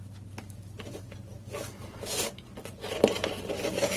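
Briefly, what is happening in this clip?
Plastic cable connectors being handled and plugged into the ports of a DJI N3 flight controller: a few scattered light clicks.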